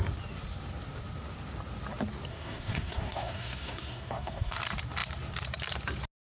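Flour being added onto beaten egg in a stainless steel tray, with handling noise of light, sharp clicks and rustles that start about halfway in and come irregularly. Under them is a faint steady high insect hiss.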